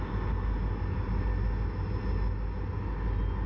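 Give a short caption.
A vehicle's engine running with a steady low rumble.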